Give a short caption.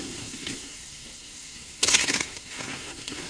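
Hands squeezing and crumbling soft, powdery chalk blocks: a steady crackling hiss of breaking powder, with louder crunches at irregular moments.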